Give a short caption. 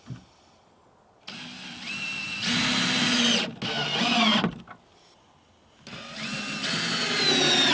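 Cordless drill driving screws through a metal hinge into wood.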